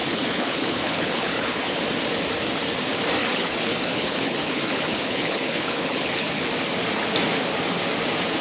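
Steady rain falling in a thunderstorm: an even hiss with a few sharper drop ticks here and there.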